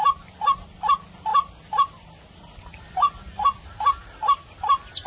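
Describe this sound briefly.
White-breasted waterhen calling.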